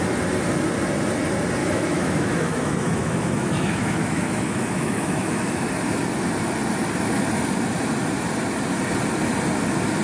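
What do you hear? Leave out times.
Three propane venturi burners, black-pipe barrels with bell-reducer flares, firing together with a loud, steady rushing roar.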